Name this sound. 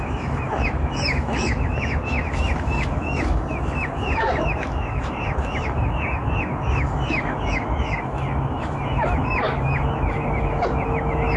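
peafowl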